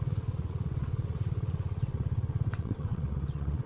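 Motorcycle engine running steadily in a low gear, a fast, even low putter, held in first gear to hold the bike back on a slippery downhill.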